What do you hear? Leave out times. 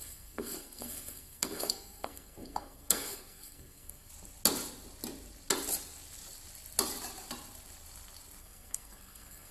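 Chicken pieces in a thick sauce sizzling in a wok while a utensil stirs them, scraping and knocking against the pan in irregular strokes.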